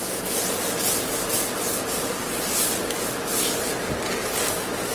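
Cloth rag rubbing in repeated strokes over a sanded epoxy-coated plywood boat interior, with a faint steady hum beneath.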